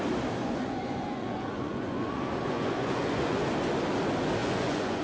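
Mine-train roller coaster running along its track at speed, a steady rushing rumble mixed with wind buffeting the microphone.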